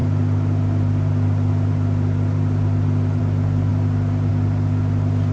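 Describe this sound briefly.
Steady low electrical hum with a light hiss, unchanging throughout.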